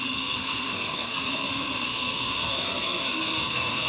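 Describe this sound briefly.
Steady low hiss of background recording noise, with no distinct sound event.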